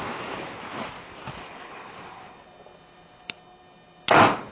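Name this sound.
compound bow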